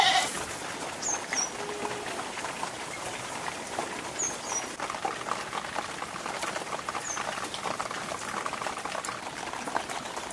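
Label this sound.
goat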